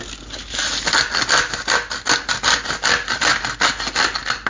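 Hand salt grinder being twisted, its burr grinding salt crystals in a quick run of dry rasping strokes, several a second, lasting nearly four seconds.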